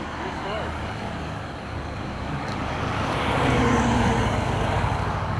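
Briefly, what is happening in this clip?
Road traffic going past.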